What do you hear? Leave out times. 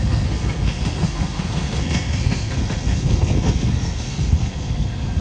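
Freight train of coal hopper cars rolling past: steel wheels on rail making a steady low rumble, with scattered clicks and clacks as the wheels pass over the track.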